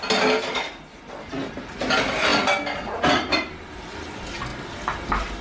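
Dishes and cutlery clinking and clattering at a kitchen sink as they are washed, in irregular knocks and short rattles.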